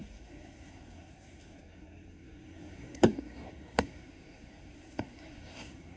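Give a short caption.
Four sharp knocks and taps from phones being handled close to the microphone.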